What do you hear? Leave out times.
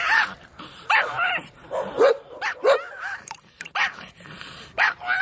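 Small Pekingese dog barking in a run of short, high yaps and whining calls.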